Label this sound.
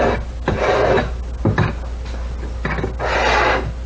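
sharpening stone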